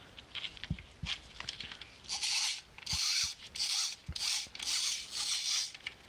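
Hands working a vintage Ricoh Auto Half half-frame camera: a few light clicks, then from a little over two seconds in, short scraping strokes about twice a second.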